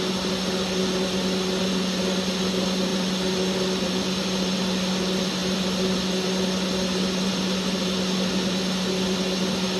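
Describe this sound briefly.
High-speed engraving spindle running steadily as its engraving bit cuts a design into a black tube on a CNC-driven hobby lathe: an even motor hum with a constant hiss over it.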